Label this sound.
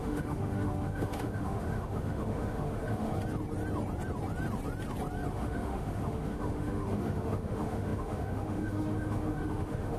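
siren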